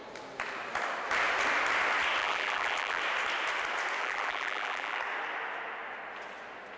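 Audience applauding: a sharp click about half a second in, then clapping that builds quickly and slowly dies away.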